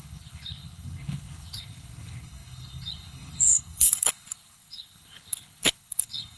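Circlip pliers working a circlip on a moped clutch drum: faint fiddling, then one sharp metallic snap about four seconds in, followed by a few light clicks.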